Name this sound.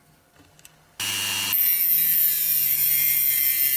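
rotary tool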